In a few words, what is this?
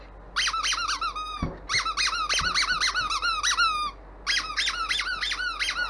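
squeaky toy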